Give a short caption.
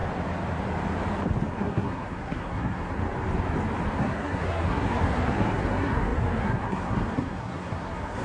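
A train moving away along the track: the steady drone of its EMD SD40-2 diesel locomotive working ahead, with the rumble of wheels on rail.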